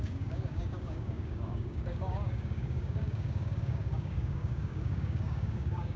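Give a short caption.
Steady low rumble of roadside motorbike and car traffic, with snatches of voices over it.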